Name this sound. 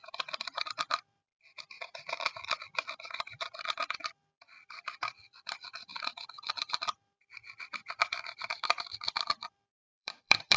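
slime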